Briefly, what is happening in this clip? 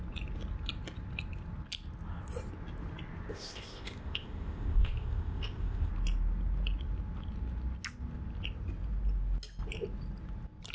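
Close-miked biting and chewing of crispy battered fried food, with many irregular sharp crunches throughout. A faint steady tone runs underneath.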